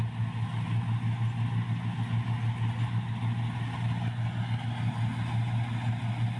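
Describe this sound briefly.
New Holland 1545 combine harvester harvesting rice, its engine running at a loud, steady drone.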